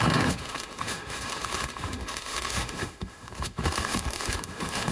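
Plastic Ziploc bag crinkling and rustling as gloved hands work it around an oil filter. It is loudest just after the start and dips a little after three seconds in.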